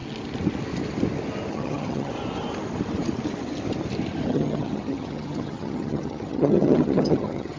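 Wind blowing on the phone's microphone: a steady rushing noise, with a louder gust about six and a half seconds in.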